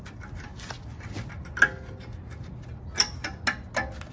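Steel anti-rattle spring clip being fitted onto a brake caliper: a few sharp metallic clicks and taps, the loudest a little under two seconds in, then three more quickly near the end.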